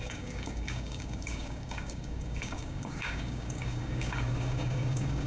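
Thick banana-and-maida batter being mixed and beaten in a bowl: soft squelching with scattered light clicks.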